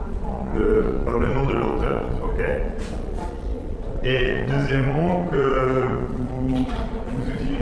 Quartier des Bruyères, Ottignies-Louvain-la-Neuve, Belgique - A course of legal matters
In the faculty of law, a course of legal matters.
Ottignies-Louvain-la-Neuve, Belgium